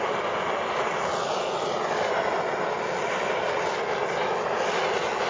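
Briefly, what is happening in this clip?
Handheld gas torch blowing steadily on a burning polymer Glock magazine.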